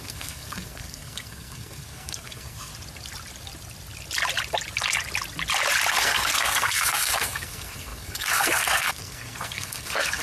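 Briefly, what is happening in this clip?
Hands and bare feet splashing and stirring shallow muddy water in bursts, with water trickling between them.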